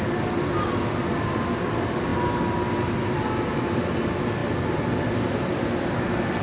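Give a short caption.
Steady rumble of downtown city traffic.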